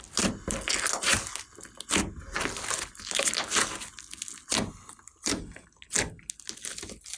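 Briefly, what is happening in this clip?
Glossy slime being stretched, pulled apart and squeezed by hand: sticky crackling and popping in three spells with short quiet pauses between.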